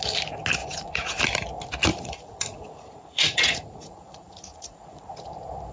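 Green slime peeling out of a flexible plastic mold and being squeezed in the hands: a quick run of sticky crackles and clicks, then one loud pop about three seconds in, fading to faint ticks as the slime is stretched.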